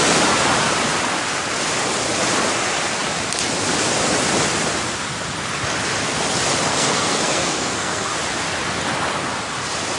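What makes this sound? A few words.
ocean waves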